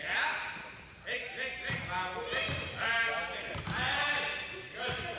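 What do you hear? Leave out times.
Volleyballs being hit and bouncing on a sports-hall floor, amid voices that carry on throughout, with the reverberation of a large indoor hall.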